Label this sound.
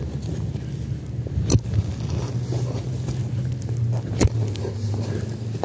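mattock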